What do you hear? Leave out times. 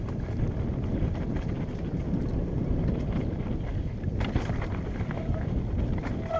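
Mountain bike descending a rocky trail.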